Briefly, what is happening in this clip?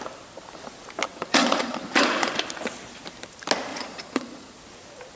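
Plastic airbox cover of a Yamaha YZ250F dirt bike being pressed back into place by hand: a handful of separate sharp plastic clicks and knocks.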